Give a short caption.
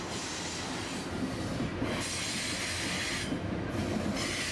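Double-stack container train rolling by on a curve: steel wheels squealing against the rail with a steady rumble and clatter of the cars.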